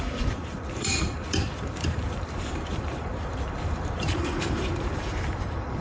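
A metal C-clamp being handled and fitted against a piston on the engine's cylinder studs: a sharp metallic clank about a second in, a lighter one half a second later, then faint handling noises.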